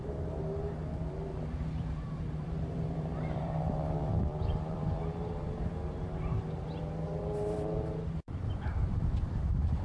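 An engine running with a steady low hum and a whine whose pitch rises slowly over several seconds, cut off suddenly about eight seconds in.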